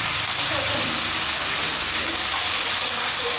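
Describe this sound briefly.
Beef cubes sizzling as they fry in a nonstick wok and are stirred with a spatula.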